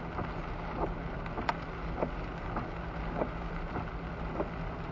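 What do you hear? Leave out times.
Raindrops ticking irregularly on a car's windshield and roof over the steady rumble and hiss of the car driving on a wet road.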